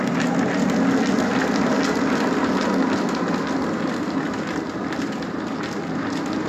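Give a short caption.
Old water-mill flat-belt drive running a generator: belts run over the pulleys with a steady low hum under a dense crackling clatter.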